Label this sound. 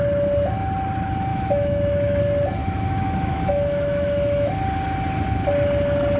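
level crossing alarm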